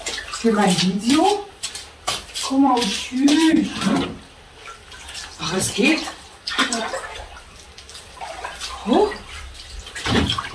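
Pool water splashing and sloshing as a net is dipped and dragged through it, with short vocal sounds now and then between the splashes.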